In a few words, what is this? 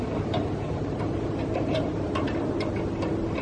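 chainsaw mill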